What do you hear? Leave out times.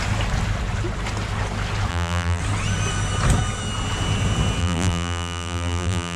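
Boat's outboard motor running slowly, a steady low hum under water and wind noise.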